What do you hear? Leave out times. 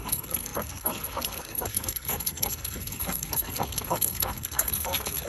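Walking on a concrete sidewalk with two leashed basset hounds: light, irregular clicks and scuffs of footsteps and dog paws.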